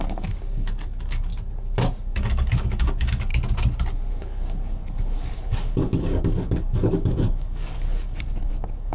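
Irregular clicking of typing on a computer keyboard, with one sharper click about two seconds in and a busier stretch of handling noise a little past the middle.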